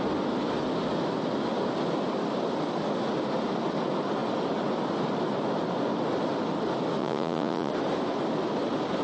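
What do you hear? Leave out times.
Ocean waves: a loud, steady wash of surf noise that holds an even level, with no distinct wave breaks standing out.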